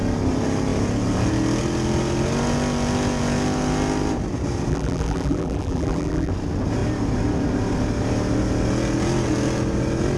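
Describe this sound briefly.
Dirt-track sportsman late model's V8 engine at racing speed, heard from inside the cockpit.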